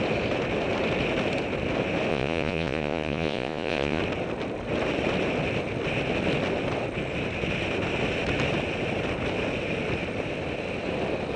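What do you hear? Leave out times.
Wind buffeting the microphone of a helmet-mounted camera on a road bicycle at speed, a steady rushing roar.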